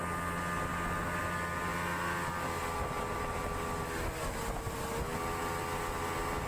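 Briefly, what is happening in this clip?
Yamaha 200 hp outboard motor running at speed on a moving boat.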